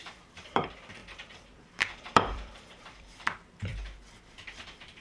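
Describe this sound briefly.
Wooden rolling pin rolling out dough on a countertop: scattered sharp knocks and taps at irregular intervals as the pin is worked over the dough and set down on the counter.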